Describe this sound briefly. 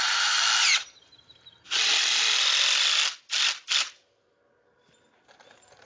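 Cordless drill driving a screw through a wooden rail into an upright pole.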